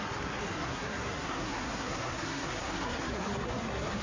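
Ocean surf breaking and washing up the beach, with wind buffeting the microphone; a wave swells louder about three seconds in.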